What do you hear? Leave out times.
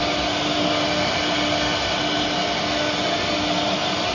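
CNC router spindle running and carving a relief pattern into a hardwood bed leg: a steady whine over the continuous noise of the bit cutting wood.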